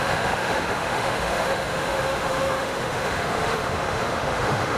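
Deutz small diesel shunting locomotive's engine running steadily as it passes close by on the track.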